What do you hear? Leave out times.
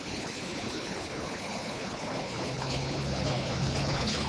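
Heavy military trucks and armoured vehicles of a convoy driving past close by, their diesel engines running loud.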